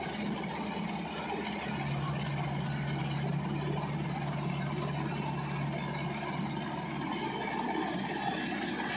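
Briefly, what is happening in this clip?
Diesel tractor engine running steadily.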